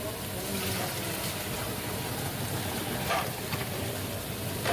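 Green pumpkin-seed sauce frying with a steady sizzle, with two sharp knocks about three seconds in and near the end.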